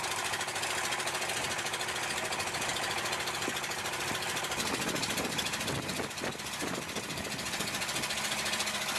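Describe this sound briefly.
A fishing boat's engine running steadily, heard close by under wind and sea noise, with a few knocks over it.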